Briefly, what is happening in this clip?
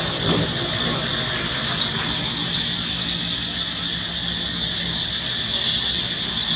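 Steady high-pitched insect buzz.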